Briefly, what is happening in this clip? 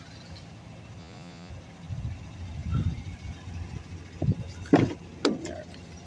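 Low steady hum of a running Chevrolet Express van.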